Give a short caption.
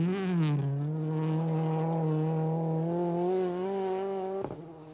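Ford Focus World Rally Car's turbocharged four-cylinder engine running hard as the car passes, its pitch dipping and rising.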